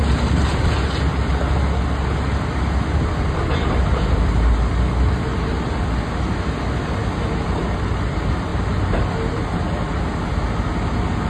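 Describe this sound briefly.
Diesel engine of a Caterpillar high-reach demolition excavator running steadily under load as its hydraulic attachment works at a building's concrete floor slab, a continuous low rumble that swells slightly now and then.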